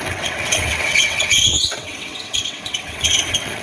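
Thread tap turning in a drill press, cutting threads into steel with a continuous metallic scraping and grating, and a high squeal about halfway through.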